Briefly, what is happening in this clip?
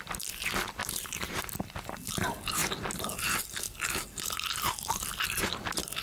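Close-miked chewing of crisp, juicy apple slices: irregular wet crunches and mouth clicks.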